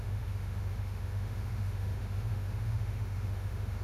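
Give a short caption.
Palm sugar and tamarind sauce simmering and bubbling in a small pot on the stove, under a steady low hum.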